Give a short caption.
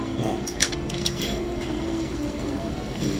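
A few light clicks of wooden chopsticks against a bowl as food is picked up, over a steady low background of voices and hum.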